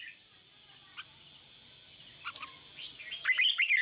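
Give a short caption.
Caged red-whiskered bulbul singing.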